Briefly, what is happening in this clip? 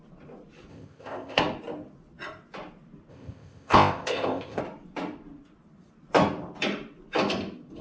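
Irregular knocks and clanks of metal parts being handled on a garden tractor, a dozen or so.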